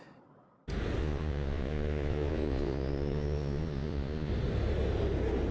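Wind noise on a motorcycle helmet camera's microphone, with the motorcycle running as it rides along a motorway. The noise starts abruptly about half a second in and cuts off sharply near the end, after a brief voice sound at the start.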